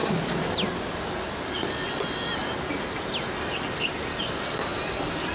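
Open-air ambience: a steady hiss with a bird calling in short falling whistles a few times. A few sharp knocks, the loudest a fraction of half a second in.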